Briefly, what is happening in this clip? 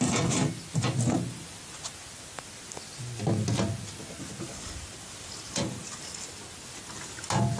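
Manual roller wringer on a Tula-2 washing machine being worked as wet laundry is fed through it, giving irregular clunks and knocks.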